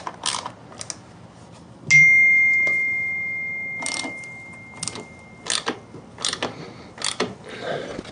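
Hand tools worked while a new cam bearing is drawn into an engine case with a threaded bearing-installer tool: scattered metal clicks and knocks, one clear metallic ring about two seconds in that dies away slowly, and fast ratchet clicking starting near the end.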